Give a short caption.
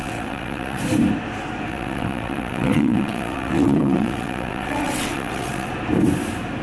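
Fingers rubbing and pinching strands of hair close to the microphone, making short scratchy rustles over a steady low background rumble.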